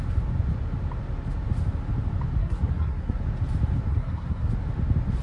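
Steady low rumble of a 2022 BMW X3 M Competition driving at an even pace, with no revving or gear changes.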